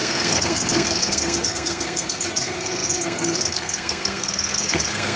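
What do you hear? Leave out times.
Electric drill driving a homemade wood lathe, its motor running steadily while a hand-held turning tool scrapes and cuts the spinning wood in repeated passes. The motor's hum dips slightly in pitch now and then, and the cutting noise comes and goes with short pauses.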